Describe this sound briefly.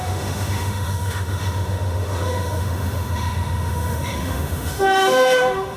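Approaching diesel locomotive sounding its multi-note air horn.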